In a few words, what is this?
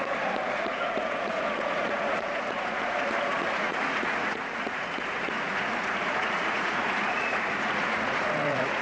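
crowd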